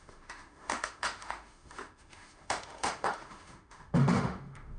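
A cardboard trading-card box and its packaging being handled and opened by hand: a series of sharp clicks and taps, then a louder thud with a brief scrape about four seconds in.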